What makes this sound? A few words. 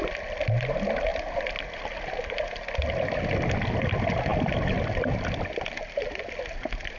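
water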